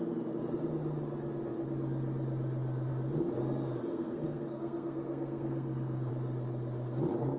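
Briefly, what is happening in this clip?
Exhaust of a 2003 Mustang SVT Cobra's supercharged 4.6-litre V8 through a stainless Magnaflow cat-back, idling steadily. It is broken by several short throttle blips that briefly swell the exhaust note.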